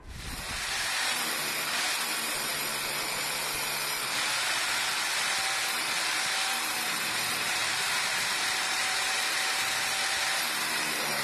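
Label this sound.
power drill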